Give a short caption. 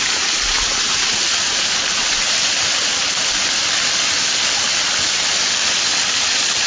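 Butakovsky waterfall: thin streams of water falling down a steep rock face and splashing onto the rocks, a steady hiss of falling water and spray.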